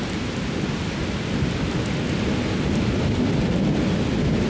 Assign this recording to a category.
Sound effects > Natural elements and explosions